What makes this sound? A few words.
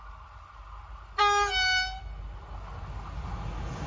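freight train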